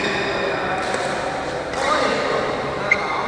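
Badminton play in a large, echoing hall: court shoes squeaking on the floor near the start, voices, and one sharp click about three seconds in, as the rally ends.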